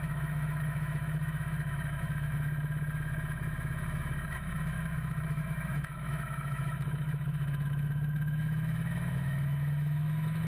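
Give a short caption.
Motorcycle engine running steadily under way, heard from the bike carrying the camera.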